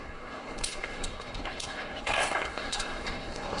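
Metal coins clinking and clattering in a coin pusher machine: several scattered light clicks, with one louder clatter a little over two seconds in.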